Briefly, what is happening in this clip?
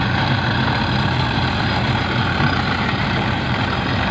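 Yamaha outboard motor running steadily at an even speed, a low constant engine hum.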